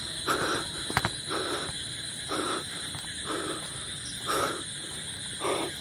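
Footsteps on a dry forest floor, about one step a second, over a steady high chirring of night insects such as crickets.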